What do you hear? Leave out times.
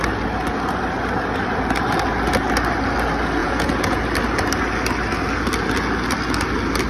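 Model train running past on its track: a steady motor hum with wheels clicking over the rail joints, growing louder as the cars come alongside.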